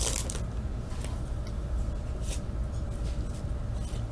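Trading cards being pulled from a torn-open foil pack and thumbed through by hand: a few faint, soft rustles and slides over a steady low hum.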